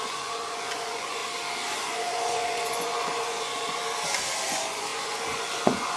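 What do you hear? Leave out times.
Handheld hair dryer blowing steadily, a whining motor tone over the rush of air.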